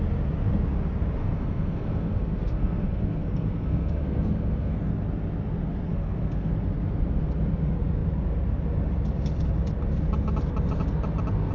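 Car in motion heard from inside the cabin: a steady low road and engine rumble. A few light clicks come in near the end.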